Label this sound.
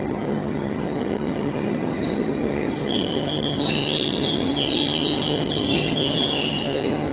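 birds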